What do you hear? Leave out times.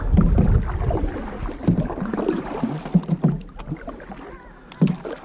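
Canoe being paddled: paddle strokes splashing in the water, with scattered knocks against the hull.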